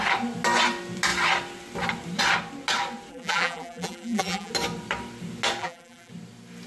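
Metal spatula scraping and knocking against an aluminium wok in about a dozen quick strokes while stirring chopped pieces frying in it; the strokes stop about five and a half seconds in.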